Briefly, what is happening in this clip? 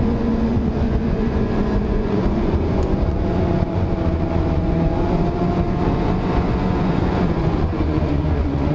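Snowmobile engine running as the sled travels along the trail, with a steady engine note over a rough rushing noise.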